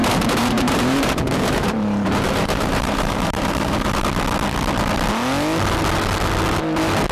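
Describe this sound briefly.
Drift car's engine revving hard, its pitch climbing and dropping again and again, over a heavy hiss of spinning, sliding tyres.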